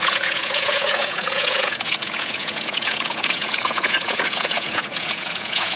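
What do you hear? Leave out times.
A kitchen knife chops on a plastic cutting board, making sharp, irregular knocks as vegetables are cut.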